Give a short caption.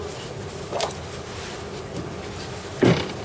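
Handling noises as a paper print is taken out of an exposure box.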